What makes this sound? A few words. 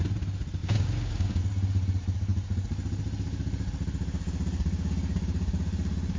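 quad engine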